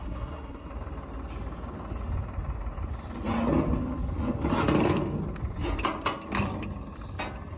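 A vehicle engine running steadily, with louder rattling and scraping from about three seconds in, then a few sharp knocks.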